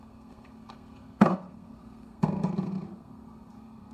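A sharp knock a little over a second in, then a longer clatter about a second later, from a bottle and measuring spoon being put down and picked up in the kitchen; a steady low hum runs underneath.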